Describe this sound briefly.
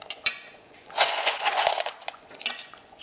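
Clam shells clattering and clinking against a stainless steel bowl as they are tipped into a cooking pot, in a few short bursts.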